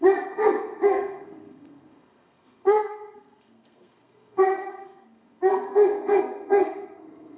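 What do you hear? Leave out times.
Newfoundland dog barking in repeated bouts: single barks and quick runs of three to five, with short pauses between.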